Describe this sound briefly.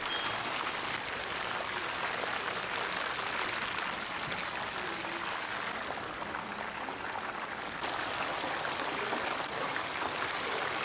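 Chicken deep-frying in hot oil in a cast-iron cauldron: a dense, steady sizzle and crackle.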